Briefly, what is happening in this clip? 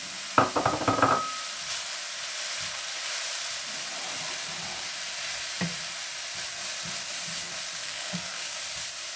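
Leeks, grated carrot and beans sizzling in oil in a frying pan, a steady hiss, while a wooden spatula stirs through them with irregular knocks and scrapes against the pan.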